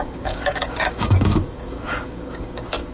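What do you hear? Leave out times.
Small metal parts, a steel carriage bolt and a magnet, clicking and tapping against a hollow ABS plastic toilet flange as they are handled.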